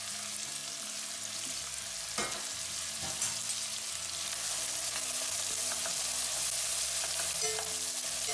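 Raw sliced onions sizzling in hot oil in a stainless steel pot while being stirred with a metal utensil, with a steady hiss. One sharp knock about two seconds in, and a few light ticks just after.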